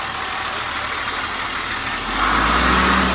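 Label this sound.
truck engine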